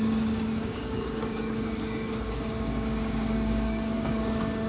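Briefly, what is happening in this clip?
Hydraulic scrap metal baler's power unit running, a steady machine hum with a constant low tone.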